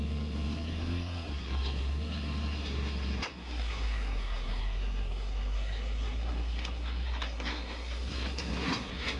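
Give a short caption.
Hino truck's diesel engine labouring on a rough road, its note rising and falling as the driver works the throttle.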